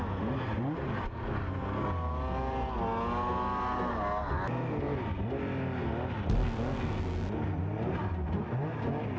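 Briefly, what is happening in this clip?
Snowmobile engine running hard in deep snow.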